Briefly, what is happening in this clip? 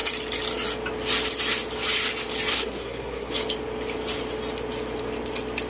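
Clear plastic packaging bags crinkling and small hard plastic figure parts clicking and clattering as they are unwrapped and set down, in several bouts of rapid handling, over a steady hum.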